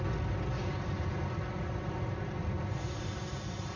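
Steady low rumble of industrial machinery at a copper smelter, with a faint hum over it, slowly fading.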